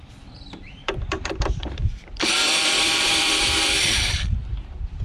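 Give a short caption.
Small cordless electric screwdriver running, backing screws out of the plastic base of a sewing machine.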